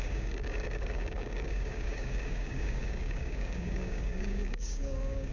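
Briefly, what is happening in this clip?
Steady in-cabin driving noise from a Suzuki S-Presso in torrential rain: a continuous low rumble of the car and tyres on the wet road under an even rush of rain.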